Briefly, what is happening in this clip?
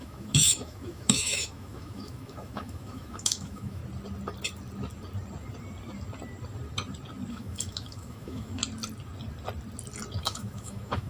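Close-up mouth sounds of someone eating Maggi instant noodles: quiet chewing.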